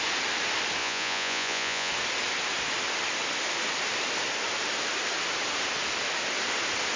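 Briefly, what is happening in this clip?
Waterfall pouring into a rock pool: a steady, loud rush of falling water.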